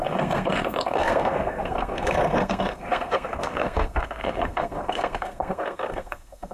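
Hard plastic parts of a toy spaceship scraping and clicking softly as a clear plastic cockpit canopy is worked into its seat by hand, with many small irregular ticks over a faint rubbing.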